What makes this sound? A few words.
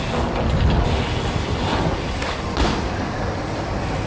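BMX bike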